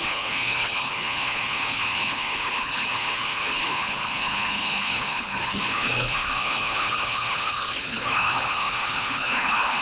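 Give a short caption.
Brushless DC motor and its driver whining, a stack of steady high tones. Several times the pitch sweeps briefly up and back down as the speed and angle controllers swing the long pole to a new target angle and hold it there.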